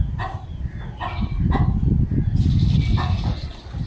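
Four short animal calls spaced over a few seconds, above a steady low rumble.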